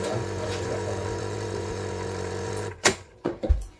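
A steady electrical appliance hum with a low buzz, cutting off suddenly about three seconds in, followed by a few sharp knocks.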